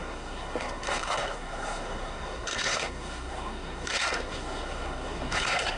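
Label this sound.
footsteps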